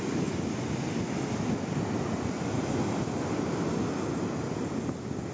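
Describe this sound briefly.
Pacific Ocean surf breaking on a beach.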